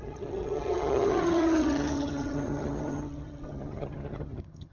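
Wind rushing over the microphone with an electric scooter motor's whine, which slides down in pitch about a second in as the scooter slows and fades out near the end.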